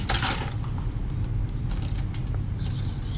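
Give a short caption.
Steady low rumble.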